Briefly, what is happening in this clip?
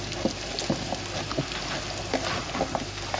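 Wooden spatula knocking and scraping in a kadhai as mashed boiled potatoes are stirred into hot spiced oil, with a faint frying sizzle underneath.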